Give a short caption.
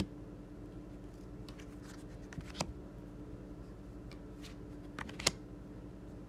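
Stiff palm-reading cards being handled and flipped one by one.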